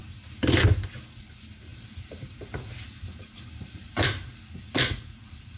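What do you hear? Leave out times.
A few sharp knocks of a kitchen knife on a cutting board as a red onion is cut.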